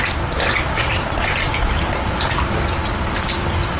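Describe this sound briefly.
A dog lapping and splashing water in a plastic kiddie pool, making scattered small splashes and drips.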